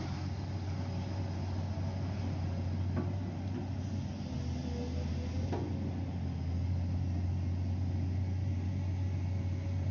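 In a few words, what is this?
excavator engine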